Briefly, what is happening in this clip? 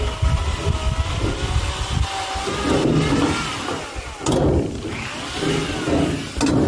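Chainsaw running at a distance, its pitch rising and falling, with several sharp knocks close by.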